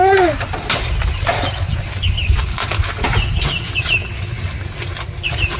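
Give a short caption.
A woven plastic tarpaulin rustling, with scattered light knocks and clicks, as it is hung and tied up from a wooden rafter.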